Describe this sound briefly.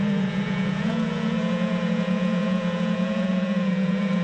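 FPV quadcopter's motors and propellers whining steadily, the pitch wavering up and down as the throttle changes.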